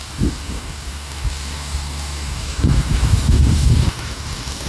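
Steady hiss of steam from a 5-inch gauge live-steam locomotive boiler just under 100 psi, leaking at its fittings. About three seconds in, a low rumble comes in for about a second.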